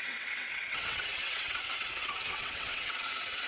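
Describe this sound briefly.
Small corded angle grinder with an abrasive disc running against rusty steel on a car's underbody, grinding off surface rust.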